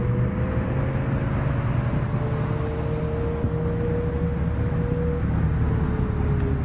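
Cars driving slowly past one after another, their engines running steadily with road noise; a silver Mercedes-Benz SL passes close by. A held engine tone drifts slightly up and down in pitch throughout.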